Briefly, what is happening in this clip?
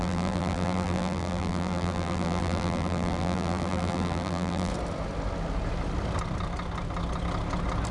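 Caterpillar D6 crawler tractor's diesel engine running steadily at idle.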